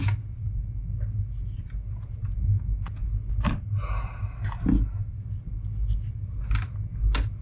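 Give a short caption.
Scattered clicks, taps and light scraping of gloved hands and a small hand tool working on an opened 1990s laptop's plastic case and circuit board, with about half a dozen sharper clicks spread through.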